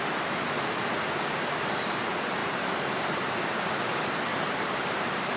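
Steady rushing of water, even and unbroken, with no other distinct sounds over it.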